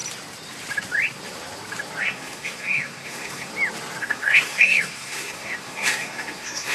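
White-rumped shama giving a loose string of short, clear whistled notes, some rising and some arched, starting about a second in. A couple of faint clicks come near the end.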